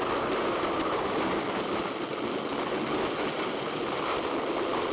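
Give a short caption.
Steady rushing ride noise from a bicycle moving along a wet road: wind on the microphone mixed with tyres on wet pavement.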